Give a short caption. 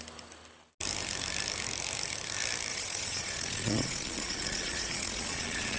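Spinning reel being cranked to retrieve line, a steady mechanical whirring.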